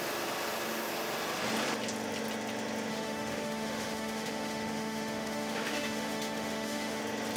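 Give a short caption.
An engine-driven high-pressure washer running steadily, its engine and pump humming under the hiss of the water jet. The tone of the machine changes abruptly several times.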